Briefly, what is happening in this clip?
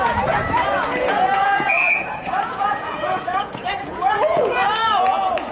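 Many voices of players and courtside spectators calling and shouting over one another, steady throughout, with running footsteps on the hard court.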